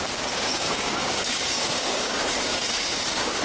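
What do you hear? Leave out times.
Double-stack intermodal freight cars rolling past at close range over a level crossing: a steady rumble of steel wheels on rail with continuous clickety-clack as the wheels cross the rail joints.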